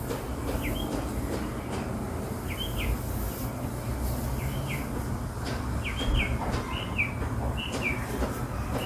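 A bird chirping: short single chirps every second or so, coming closer together in the second half, over a steady low rumble.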